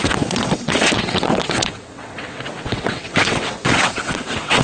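Irregular sharp clicks and knocks of someone moving about and handling things, dense in the first two seconds, a short lull, then a few more.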